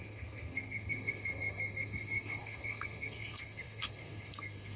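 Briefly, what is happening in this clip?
A steady, high-pitched drone of insects, broken by scattered short, sharp clicks of wooden chopsticks and eating.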